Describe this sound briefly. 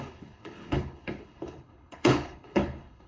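Hard plastic bird-feeder parts being handled and fitted together, the green perch going onto the feeder body: a string of sharp knocks and clicks, two of them louder than the rest.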